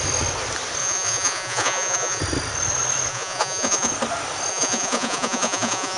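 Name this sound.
insect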